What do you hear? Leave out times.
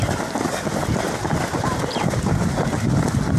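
Footfalls of a group of runners on grass and dirt.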